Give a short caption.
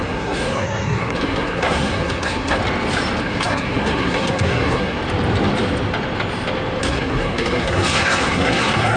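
Side-loading garbage truck with its engine running.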